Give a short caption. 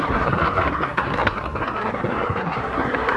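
Wind buffeting the microphone on the open deck of a moving CityCat catamaran ferry, over a steady rush of water and engine noise from the boat under way.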